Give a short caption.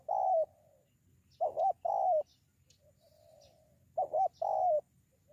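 Spotted dove cooing over and over.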